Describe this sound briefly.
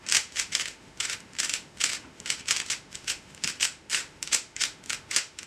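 Dayan Zhanchi 3x3 speedcube being turned fast.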